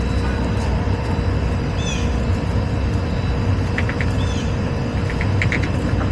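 Backyard hens foraging in their run: a few short, high chirpy calls and quick clusters of short clucks about three and a half and five and a half seconds in, over a steady low outdoor rumble.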